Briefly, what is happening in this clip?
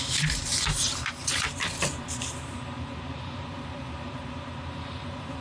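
Pen and hands on drawing paper.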